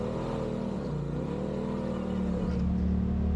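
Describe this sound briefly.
Side-by-side UTV engine running at steady, low throttle, its pitch wavering and dipping now and then.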